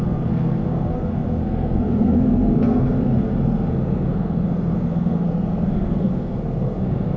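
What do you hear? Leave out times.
Isuzu Erga non-step city bus (2TG-LV290Q3) under way, heard from inside the cabin: a steady drone from its four-cylinder turbo-diesel engine and drivetrain.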